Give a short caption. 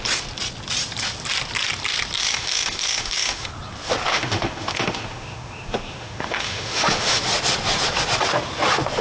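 Stiff-bristled tire brush scrubbing a wet, soapy car tire in quick back-and-forth strokes.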